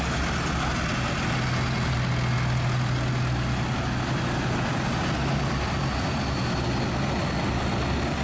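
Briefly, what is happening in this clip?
Several diesel farm tractors driving past one after another at low speed, their engines running steadily.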